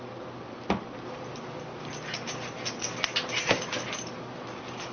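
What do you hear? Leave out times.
Toy poodle playing tug-of-war with a toy.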